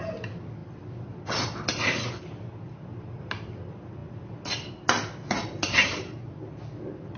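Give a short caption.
Wooden spatula scraping sauce and vegetables out of an aluminium pan, with a fork clinking in a serving dish: irregular clusters of short scrapes and taps.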